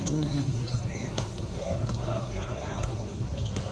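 Crowd of basketball spectators talking and shouting over one another, with a few sharp knocks of the ball bouncing on the concrete court, the loudest about one and a half seconds in.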